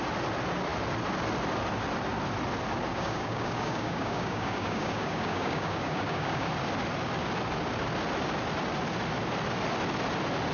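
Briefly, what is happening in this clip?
Steady drone of the car ferry Lavender's engines and ventilation heard inside the ship, with a low hum under it, while the ferry is still under way coming in to berth.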